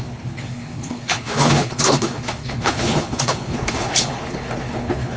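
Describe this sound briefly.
Irregular knocks, clicks and a scrape of a plastic washing machine cabinet being handled and tilted by hand, over a faint steady hum.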